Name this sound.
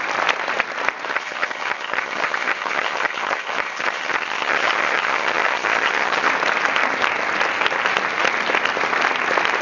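audience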